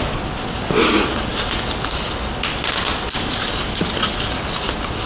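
Hands weaving a satin ribbon into a hair plait: soft rustles and a few small clicks over a steady hiss, the sharpest click about three seconds in.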